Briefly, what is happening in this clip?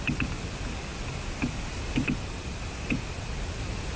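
Great spotted woodpecker pecking at wood close to the microphone: irregular sharp taps, often in twos or threes, over a steady background hiss.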